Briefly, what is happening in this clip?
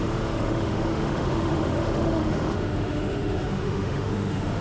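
Steady drone of a ski plane's propeller engine.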